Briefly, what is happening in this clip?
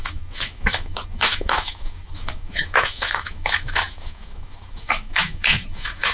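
A deck of oracle cards being hand-shuffled: quick runs of cards slapping and rustling against each other, in bursts with short pauses between.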